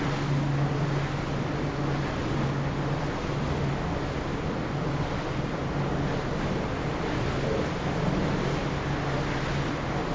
Zhunan Township, Miaoli County - In the woods
In the woods, wind, Wind Turbines, Zoom H2n MS+XY